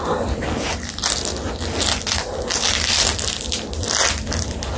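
A small dog chewing and biting a toy, making faint, irregular crunching and crinkling sounds, with one louder crunch near the end.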